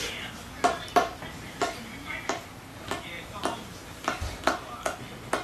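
A string of light, sharp taps, about ten at roughly two a second and unevenly spaced, from a toddler handling an inflatable rubber hopper ball.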